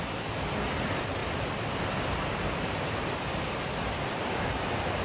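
Thin rempeyek batter of flour and peanuts frying in oil in a small pan: a steady sizzling hiss.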